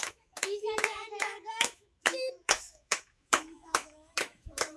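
A group of children clapping in a steady rhythm, about two to three claps a second, with children's voices chanting along between the claps.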